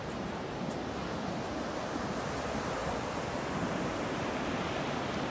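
Ocean surf breaking on the beach, a steady rush of waves that swells a little louder in the second half, with wind buffeting the microphone.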